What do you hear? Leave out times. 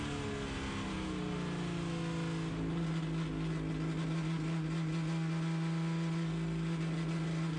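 Chevrolet Opala race car engine running hard at high revs, its pitch sagging and climbing again several times.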